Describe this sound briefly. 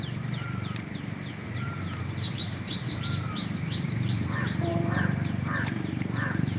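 Birds chirping and calling in a rapid, continuous twitter.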